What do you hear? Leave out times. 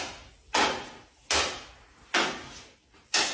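A series of sharp knocks, each ringing briefly.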